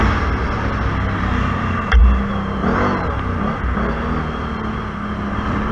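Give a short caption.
ATV engine running on a dirt trail as heard from an action camera on board, its pitch rising and falling with the throttle.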